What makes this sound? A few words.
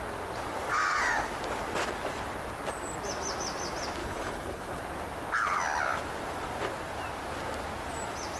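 gull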